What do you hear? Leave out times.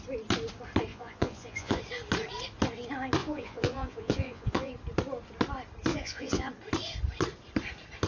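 A football kicked up again and again off a school shoe.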